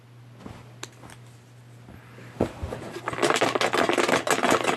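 Paper raffle slips rustling and crinkling as a hand works through them: a few faint clicks, then a dense, irregular crackle from about three seconds in. A steady low hum runs underneath.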